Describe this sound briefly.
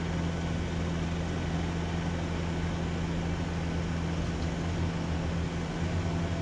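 Nissan NT400 truck's diesel engine running steadily, driving the hydraulics of its Socage boom lift as the boom is worked from the rear controls: a steady low drone.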